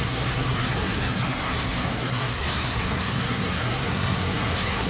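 Steady outdoor background hum and hiss, with a short rapid run of about nine high chirps from a small bird about one and a half seconds in.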